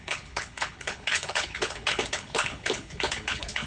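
Rhythmic hand clapping, sharp claps at about four a second, fairly even in tempo.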